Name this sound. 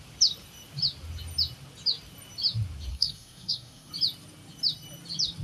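bird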